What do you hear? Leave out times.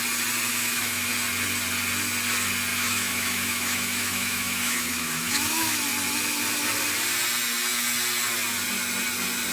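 Handheld rotary tool running a small polishing wheel against a bare zinc diecast car body, buffing the metal: a steady motor whine with a hiss of the wheel on the metal. The pitch shifts briefly a few times as the load changes.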